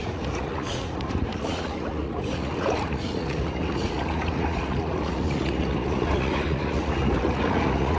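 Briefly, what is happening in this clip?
Pool water sloshing and lapping against a camera held at the water surface, with wind on the microphone.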